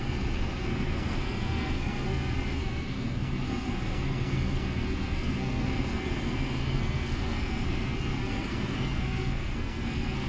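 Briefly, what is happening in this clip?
Heavy truck's diesel engine running steadily at cruising speed, heard from inside the cab with road and tyre noise.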